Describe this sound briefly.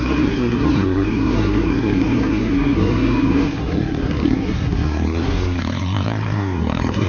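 Single-cylinder trail motorcycle engine running under load as it is ridden, its pitch rising and falling again and again with throttle and gear changes.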